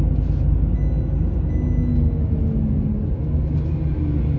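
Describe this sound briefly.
Scania L94UB bus heard from inside the passenger cabin while under way: its rear-mounted diesel engine and drivetrain give a steady low rumble, with a whine that rises and falls several times as the bus accelerates, shifts and slows.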